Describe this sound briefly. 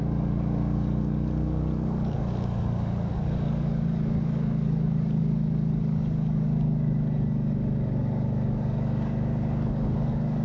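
Motorcycle engine running at road speed, its pitch slowly rising and falling with the throttle, over a steady rush of wind.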